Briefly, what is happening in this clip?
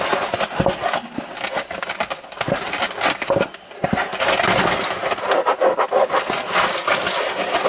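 A sheet of pink Saffiano cowhide leather, about 1.3 mm thick, being flexed, bent and pressed between fingers close to the microphone: irregular rustling and rubbing with small clicks, coming and going with short lulls.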